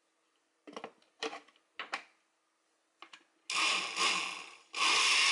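Blender re-blending a ginger shot mixture in two runs: a first burst about three and a half seconds in that dies away, then a steady, louder run from about four and a half seconds in. Before it come a few light knocks.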